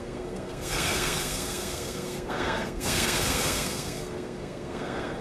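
A person's faint breathing: about three slow breaths of soft hiss with pauses between them, over a faint steady hum.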